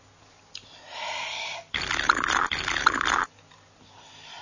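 A person blowing breath out hard: a short hiss about a second in, then a louder rush of breath over the microphone for about a second and a half, as a mouth burns from very spicy instant noodles.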